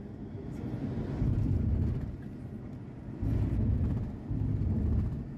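Low road and engine rumble heard from inside a moving minibus, swelling louder and easing off about three times.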